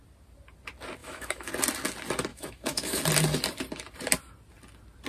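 Crackling and rustling of garlic rye chips and their packaging being handled. It starts about half a second in and stops after a sharp click about four seconds in, with one more click near the end.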